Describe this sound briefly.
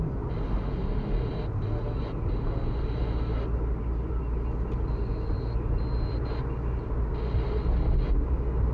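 Car cabin noise while driving: a steady low engine and tyre rumble, heard from inside the car.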